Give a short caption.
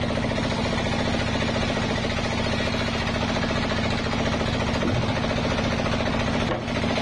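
Sawmill saw running steadily while a log is fed through it: a constant machine hum under the dense rasp of the blade cutting wood.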